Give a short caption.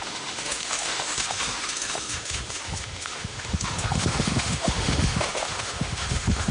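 Dogs wading and splashing through a shallow muddy stream, water sloshing around their legs.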